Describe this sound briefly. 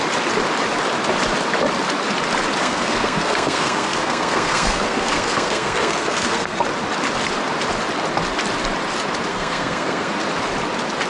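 Shallow river rushing steadily over rocks, a continuous water noise, with occasional short splashes and knocks from wading through the current.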